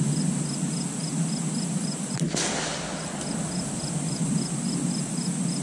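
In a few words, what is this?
rifle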